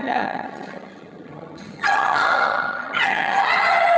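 Speech only: an actor's voice trails off into a short pause, then a loud, raised voice begins about halfway through.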